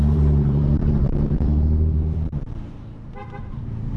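Lamborghini engines running close by with a deep, steady drone that cuts off sharply a little over halfway through. A short car-horn toot follows, with quieter engine sound underneath.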